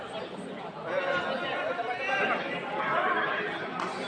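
Crowd chatter: several people talking at once, with no single voice standing out.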